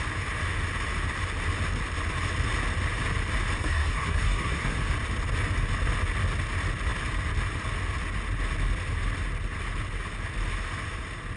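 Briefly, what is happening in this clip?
Wind rushing over the microphone together with the Suzuki Burgman 400 maxi-scooter's single-cylinder engine and tyre noise at riding speed.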